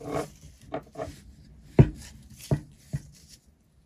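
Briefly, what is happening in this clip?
Rusty steel parts of a pipe cutter being handled and worked apart by hand: scattered clicks, knocks and light scrapes of metal on metal.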